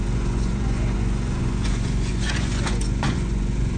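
Steady low hum with a few faint, soft clicks, three or so across the span.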